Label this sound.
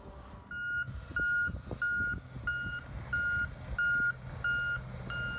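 backup alarm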